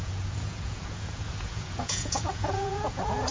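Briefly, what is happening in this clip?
Chickens calling.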